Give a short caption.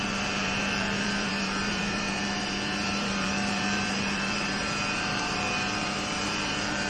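Electric double-deck commuter train standing at an underground platform, its onboard equipment humming steadily with several held tones.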